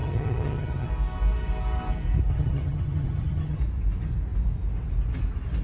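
Freight train passing, its boxcars rolling by with a steady low rumble. A locomotive air horn holds a chord that cuts off about two seconds in, and a few short clanks from the cars follow near the end.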